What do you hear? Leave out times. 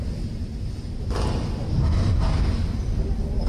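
Squash rally.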